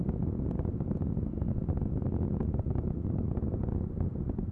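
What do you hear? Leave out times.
Low, steady rumble with irregular crackling from the Ares I-X's four-segment solid rocket motor burning in flight, heard from far off.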